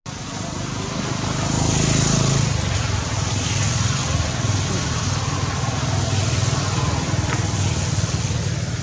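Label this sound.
noise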